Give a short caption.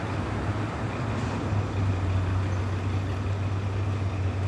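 Heavy semi truck's diesel engine idling with a steady low hum.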